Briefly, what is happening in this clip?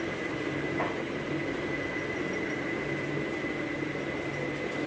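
Electric motor and hydraulic pump of a jaimala stage lift running with a steady hum as the cylinders raise the platform.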